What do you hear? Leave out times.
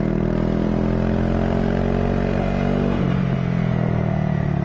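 Honda CRF250 Rally's single-cylinder engine under way, heard on the bike.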